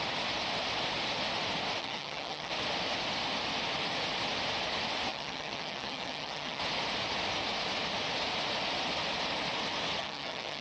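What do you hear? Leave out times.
Whitewater river rapids rushing, a steady loud rush of water.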